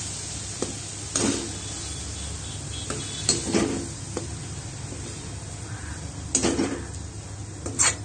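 A metal spoon scraping and knocking against a kadhai as fried curry leaves and tomato are scooped out onto a steel plate. Several separate scrapes and knocks, more of them near the end, over a sizzle that fades away as the pan cools after the gas is turned off.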